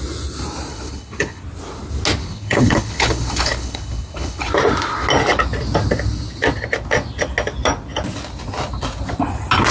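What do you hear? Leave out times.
Scattered, irregular light clicks and clinks of cam sprockets being handled and slid onto the camshaft dowels of a Rover K-series twin-cam engine.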